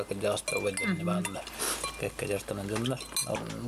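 Spoons and cutlery clinking lightly against dishes several times at a meal table, under a man talking.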